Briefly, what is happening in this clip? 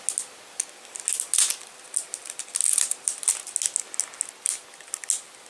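Plastic packaging crinkling and crackling in quick bursts as fingers pick and pull at it, trying to get it open.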